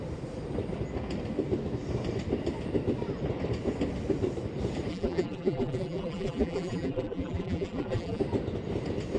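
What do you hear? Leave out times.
Electric rapid train on the JR Tokaido Main Line running past below, its wheels clattering over the rails in a steady, rapid clickety-clack.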